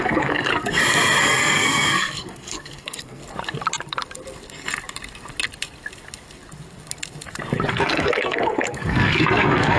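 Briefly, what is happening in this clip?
A scuba diver breathing through an open-circuit regulator underwater.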